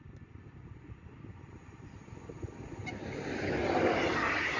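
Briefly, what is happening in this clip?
Passenger train passing a level crossing at speed.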